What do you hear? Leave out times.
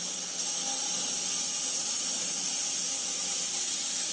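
Homemade wide-cut bandsaw mill sawing a red oak crotch log, a steady hiss of the blade cutting through the wood.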